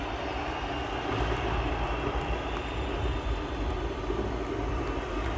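Loud, muddy live arena concert sound picked up by a phone's microphone: a steady, bass-heavy rumble of the band and the crowd with no clear tune standing out.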